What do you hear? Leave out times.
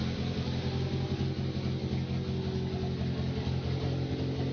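Turbocharged VW Corrado 16-valve four-cylinder engine with a Garrett GT3076 turbo, idling steadily.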